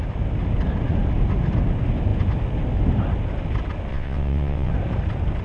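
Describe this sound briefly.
Wind buffeting an action camera's microphone while cycling, over the rolling of bicycle tyres on asphalt: a steady low rumble with a few faint clicks.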